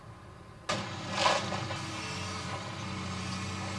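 CAT hydraulic excavator's diesel engine running under load as the machine works. It comes in suddenly about a second in, with a brief louder rush half a second later, runs steadily and cuts off sharply at the end.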